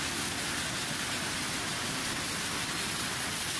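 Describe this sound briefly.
Vegetable processing line running: conveyor drive motors and water in the washing equipment make a steady rushing hiss.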